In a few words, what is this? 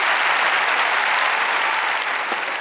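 tennis match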